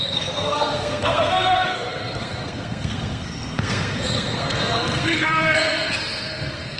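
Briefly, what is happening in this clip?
Basketball being dribbled and passed on a hardwood gym floor, with short high sneaker squeaks as players cut and stop, all echoing in a large hall.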